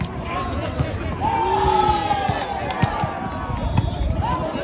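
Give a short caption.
Players and spectators shouting and talking around an outdoor volleyball game, with sharp slaps and thuds of the ball being hit throughout.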